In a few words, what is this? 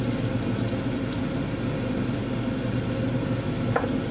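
kitchen knife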